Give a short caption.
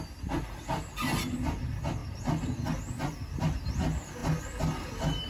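Morehead & North Fork No. 12, an 0-6-0 steam locomotive, working past with a freight train: steady rhythmic exhaust chuffs and steam hiss, growing louder as it draws near.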